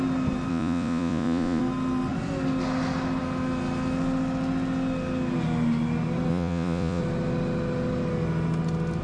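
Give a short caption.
Volvo 235EL excavator's diesel engine running steadily at working speed, heard from inside the cab.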